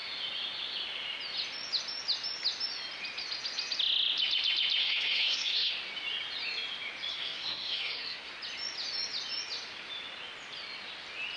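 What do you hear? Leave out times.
Several songbirds singing in a spring broadleaf forest, with many short chirps and phrases.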